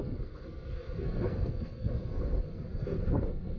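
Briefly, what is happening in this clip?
Strong wind buffeting the microphone over choppy water, a steady low rumble with scattered short clicks and knocks.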